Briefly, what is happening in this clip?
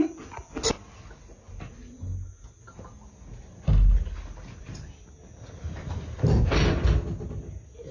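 Crickets chirping steadily at night, with scattered knocks and bumps of movement.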